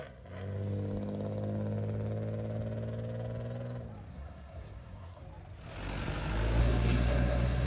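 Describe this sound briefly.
Engines of lowered, modified classic Japanese cars revved repeatedly as the cars pull away one after another, the pitch climbing and falling through several revs, with a few steadier stretches between them.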